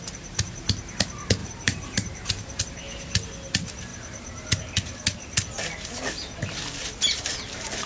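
Garlic cloves being pounded with a stone pestle on a flat grinding stone: sharp stone-on-stone knocks, about three a second. About five and a half seconds in they give way to quicker, rougher grinding strokes as the crushed garlic is worked into a paste.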